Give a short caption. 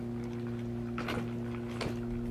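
Light, irregular clicks and ticks from a spinning reel and rod being worked while a metal jig is retrieved, over a steady low hum.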